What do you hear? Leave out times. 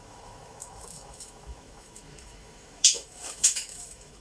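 Wooden spoon scooping mashed potato from a pan and plopping it onto a ceramic plate.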